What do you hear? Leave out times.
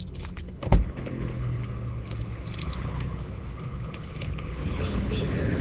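A folding flip car key jangling and clicking as it is handled.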